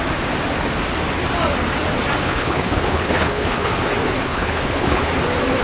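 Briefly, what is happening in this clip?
Steady rushing outdoor ambience with faint, distant voices.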